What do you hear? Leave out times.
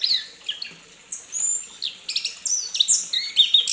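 Caged chestnut-capped thrush (anis kembang) singing a long, nearly unbroken run of quick, varied high chirps and whistled phrases.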